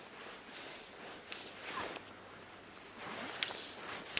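Steady high-pitched hiss of insects, crickets, in the streamside vegetation, with a few sharp clicks, the two loudest near the end.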